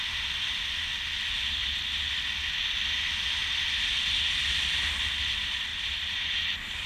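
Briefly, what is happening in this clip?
Wind rushing over the microphone in speedwing flight.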